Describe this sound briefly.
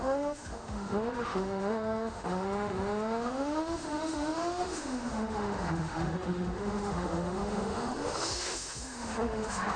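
Nissan 180SX's swapped-in Toyota 2JZ straight-six drifting: the engine's pitch rises and falls again and again as the throttle is worked, over tyre squeal and skidding.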